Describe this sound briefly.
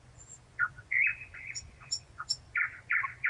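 Thrush nightingale singing.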